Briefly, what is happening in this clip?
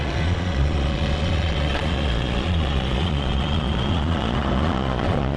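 A vehicle passing by.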